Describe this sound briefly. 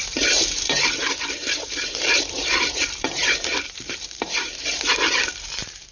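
Metal spoon stirring dried popcorn kernels in a little oil in a steel pan: the kernels rattle and the spoon scrapes and clicks against the metal.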